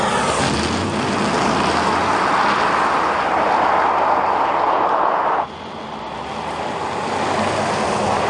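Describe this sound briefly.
Audi RS e-tron GT prototype, a battery-electric car, driving at speed: a steady rushing noise of tyres and air with no engine note.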